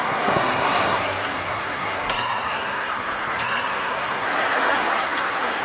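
A small bell dings twice, a little over a second apart, each a short, bright metallic ring that dies away quickly, over a steady background hiss.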